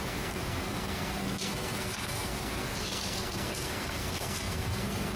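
Steady low hum and rumble of room background noise, with a few faint clicks or rustles.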